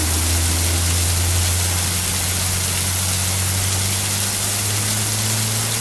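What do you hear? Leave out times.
Steady rushing hiss of a waterfall.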